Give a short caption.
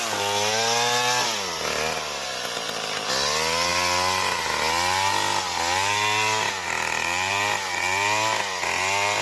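Stihl chainsaw ripping lengthwise through a palm trunk, its engine pitch rising and falling over and over in a steady rhythm as it loads up in the cut.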